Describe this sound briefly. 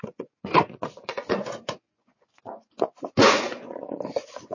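Hands handling trading-card packaging, a lidded tin box and a cardboard box in a plastic sleeve, making scattered clicks, taps and rustles.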